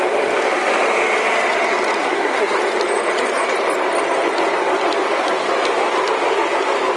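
LGB garden-scale model train running on its track, heard from one of its own cars: a steady mechanical rattle and whir of wheels and gearing, with light scattered clicks.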